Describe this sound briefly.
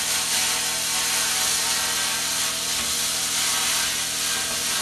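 Parkside PPS 30 A1 plasma cutter's torch cutting through a metal barrel: a steady loud hiss of the plasma arc and compressed air, with a few short crackles as it burns through the metal.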